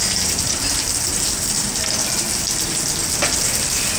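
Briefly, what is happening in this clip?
Steady crackling sizzle of food in a hot pan.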